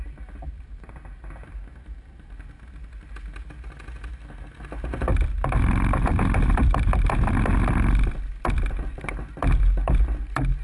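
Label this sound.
paintball gun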